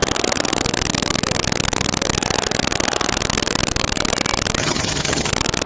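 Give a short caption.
Steady loud hiss of static noise that masks the whole soundtrack, with no distinct events; the recording's audio is defective.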